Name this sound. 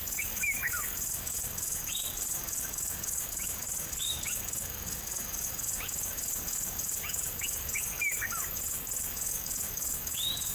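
insects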